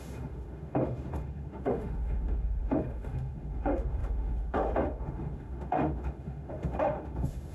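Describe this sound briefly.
Siemens front-loading washing machine drum turning a wet pillow in water.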